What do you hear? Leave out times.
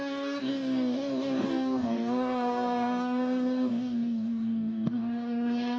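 Rally car engine at high revs.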